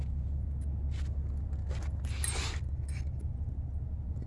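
Footsteps crunching on wet gravel, a few scattered steps with one louder scuff about two and a half seconds in, over a steady low rumble.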